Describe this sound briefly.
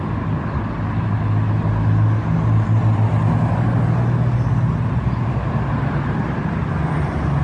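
Steady road traffic on a busy multi-lane highway: cars, pickups and motorcycles going by.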